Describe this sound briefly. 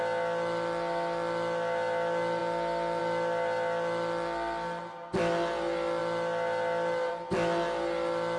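Hockey goal horn.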